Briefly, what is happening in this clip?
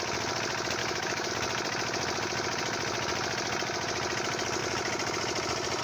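Small single-cylinder diesel engine running steadily.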